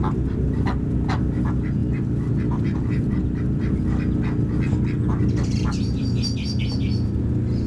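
Domestic ducks quacking in short, scattered calls over a loud, steady low rumble, with a quick run of high chirps about six seconds in.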